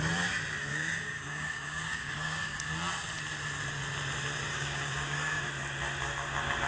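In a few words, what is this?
snowmobile engine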